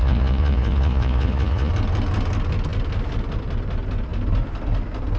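Tractor diesel engine running steadily close by, a fast even beat of firing strokes over a deep hum.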